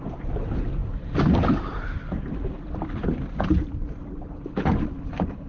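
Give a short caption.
Fish being tossed one by one into a plastic crate of fish, landing with irregular thumps, about five in all. Under them runs the steady low rumble of a boat at sea with wind.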